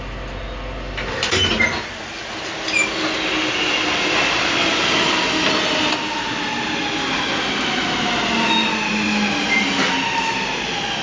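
A 1982 KONE hydraulic elevator's steady low hum cuts off about half a second in, followed by a clunk or two. Then a metro train slows into the station with a long whine that falls slowly in pitch.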